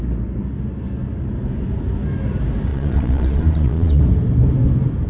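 Steady low background rumble, like distant traffic, with three or four short high chirps about three seconds in.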